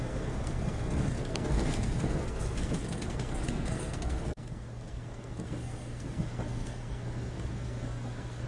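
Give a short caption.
Inside an Amtrak passenger coach running at speed: steady rumble of wheels on rail under a constant low hum. Louder.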